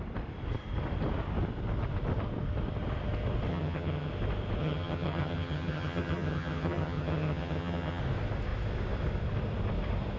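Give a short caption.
Heavy wind noise buffeting the microphone while riding a Honda PCX scooter at road speed, with the scooter's engine and tyre noise running steadily underneath.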